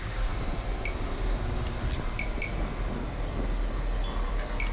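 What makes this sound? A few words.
jeep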